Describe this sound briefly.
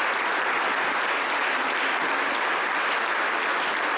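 Audience in a hall applauding steadily and continuously.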